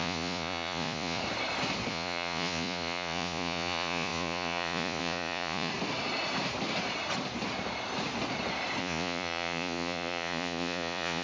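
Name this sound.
freight train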